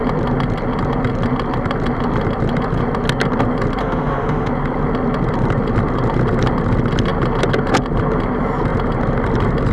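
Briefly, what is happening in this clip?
Wind rushing over a handlebar-mounted camera's microphone, with the rumble of a bicycle rolling on asphalt.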